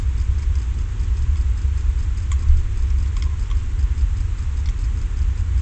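Hedgehog eating from a metal dish: a few faint clicks of chewing and of its snout against the bowl, mostly in the middle, over a steady low rumble.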